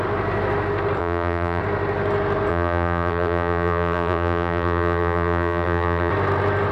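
Ursus C-4011 tractor's four-cylinder diesel engine running steadily under ploughing load, heard from inside the cab.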